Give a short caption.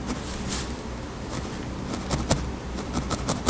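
Felting needle stabbing into needle-felted wool.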